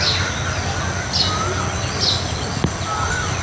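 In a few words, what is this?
bird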